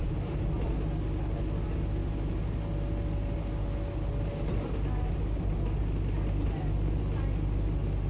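Scania N230UD double-decker bus with an ADL Enviro 400 body, heard from the upper deck: its five-cylinder diesel engine runs as a steady low drone. A thin whine holds for a few seconds and stops about halfway through, and light rattles come near the end.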